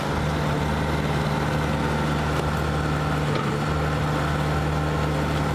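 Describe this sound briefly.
Excavator's diesel engine running steadily at an even pitch while it pulls down charred timber. A few sharp cracks of burnt wood breaking sound over the engine.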